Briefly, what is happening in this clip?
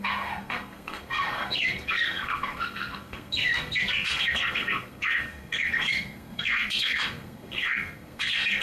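Pet budgerigars chattering in a steady stream of short warbling chirps.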